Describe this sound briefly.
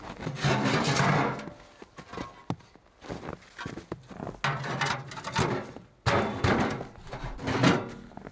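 Sheet-metal stove with its long steel rods being handled and lifted: clanks, scrapes and rattles of metal in several clusters.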